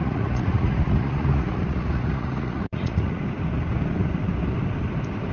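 Steady background noise with a low rumble, broken by a brief dropout about halfway through.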